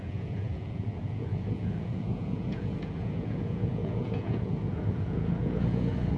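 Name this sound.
boat engine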